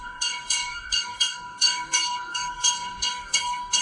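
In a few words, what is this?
church bells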